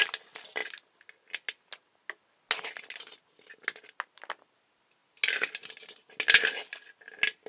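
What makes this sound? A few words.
snail shells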